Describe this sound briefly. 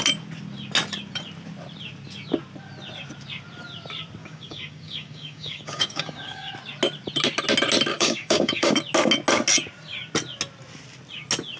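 Rapid clicking and knocking of wood against the metal tang as a drilled wooden handle block is worked onto a machete's tang.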